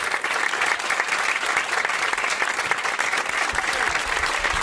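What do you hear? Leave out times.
Audience applauding steadily, a dense, sustained clapping.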